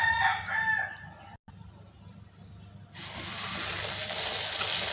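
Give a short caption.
Puris deep-frying in hot oil in an iron kadhai: a steady high sizzle with crackles.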